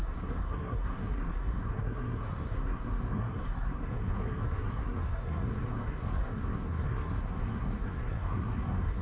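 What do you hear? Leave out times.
A car driving along a road: steady engine and tyre noise.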